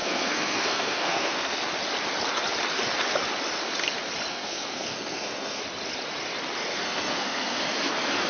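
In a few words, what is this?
sea surf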